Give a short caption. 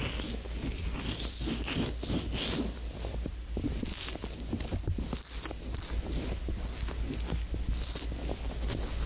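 Fingertips rubbing and pressing on the silicone ear of a binaural microphone, heard from inside the ear as close, crackly, scratchy rustles and soft taps in an irregular stream.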